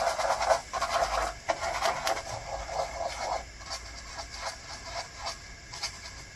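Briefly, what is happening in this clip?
Thin line brush stroking and dabbing acrylic paint onto a stretched canvas: faint, short scratchy strokes in quick clusters, with brief pauses between runs.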